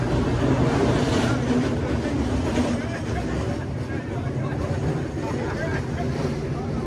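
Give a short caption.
Street traffic.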